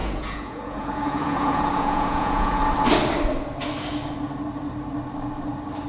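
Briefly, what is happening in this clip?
Two-speed lift with a squirrel-cage motor driving a Zremb winch, run with its braking resistors connected.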